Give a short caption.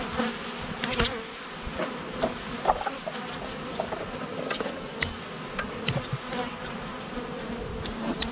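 Honeybees buzzing in a steady, dense hum around an opened hive, with scattered sharp clicks and knocks of wooden hive frames and boxes being handled.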